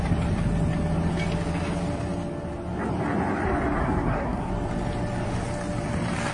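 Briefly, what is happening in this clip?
Heavy stump grinder running under load, its engine humming steadily while the spinning toothed disc chews into a tree stump.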